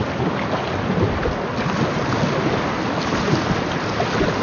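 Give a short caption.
Creek water rushing over riffles around a moving whitewater kayak, with paddle strokes dipping in and gusts of wind buffeting the camera microphone.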